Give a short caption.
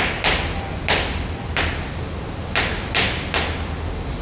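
Chalk writing on a chalkboard: about nine quick strokes, each starting with a sharp tap and trailing off in a short scrape.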